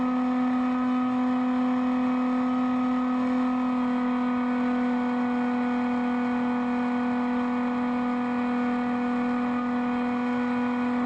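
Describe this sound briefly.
Bixler foam RC airplane's electric pusher motor and propeller running at a steady cruise throttle: a constant buzzing hum picked up by the onboard camera.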